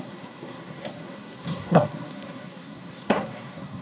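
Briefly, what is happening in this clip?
About six scattered light knocks and clicks against a faint steady background.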